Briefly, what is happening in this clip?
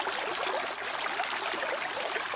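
Ridge gourd skin being scraped off against the curved blade of an aruvamanai: a steady, dense rasping made of many quick scraping strokes.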